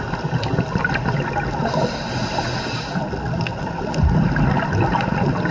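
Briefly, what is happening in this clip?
Scuba diver breathing through a regulator underwater.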